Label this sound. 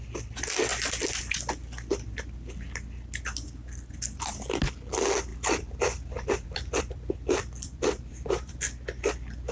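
chewing chips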